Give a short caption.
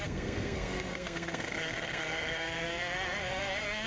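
Two-stroke 125 cc KZ shifter kart engine, made by Modena Engines, heard on board at full race pace. Its pitch climbs and falls again and again as the kart accelerates down the straights and lifts for the corners.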